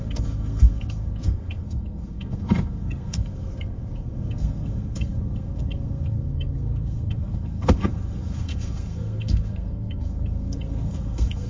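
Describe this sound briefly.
Car cabin noise while driving: a steady low rumble of engine and tyres, broken by a few sharp clicks or knocks.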